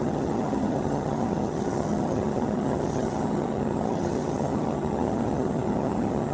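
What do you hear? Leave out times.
Steady, loud machinery drone with a few constant humming tones, from a Boeing 777-300ER being pushed back on a towbar, heard right beside its nose gear.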